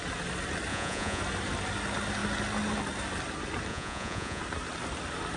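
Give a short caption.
Motorcycle engine running on the move, its note rising and falling with the throttle, under a steady rush of wind on the microphone.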